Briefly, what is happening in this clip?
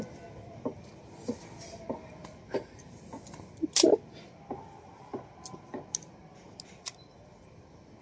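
Scissors cutting through a cotton T-shirt.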